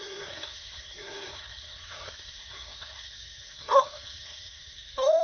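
Boys' short wordless vocal exclamations, with arching pitch: one loud cry about three and a half seconds in, another a second later, and excited calling near the end. A steady high-pitched hum runs underneath.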